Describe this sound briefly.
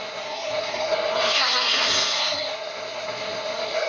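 Wood rubbing against wood.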